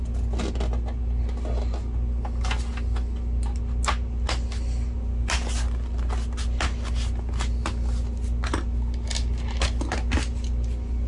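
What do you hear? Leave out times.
Plastic bottom shell of an HP EliteBook 450 G4 laptop being pressed back onto the chassis, its clips snapping into place with a run of irregular sharp clicks.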